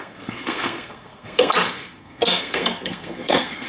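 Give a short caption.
Metal and plastic parts of a disassembled electric drill being handled on a workbench.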